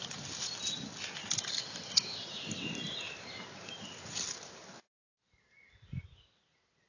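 Dry leaf litter and twigs rustling and crackling with scattered small snaps as hands pull chanterelle mushrooms from the forest floor. It cuts off abruptly about four and a half seconds in to near silence, with one faint thud a second later.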